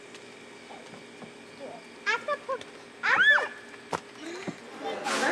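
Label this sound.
children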